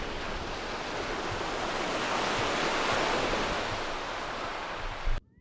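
Sea surf washing on the beach with wind gusting over the microphone. The sound cuts off suddenly about five seconds in, leaving a faint bird call.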